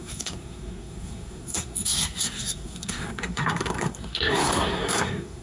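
A paper page being turned in a ring-binder manual: faint rustling with a few light clicks, starting about one and a half seconds in.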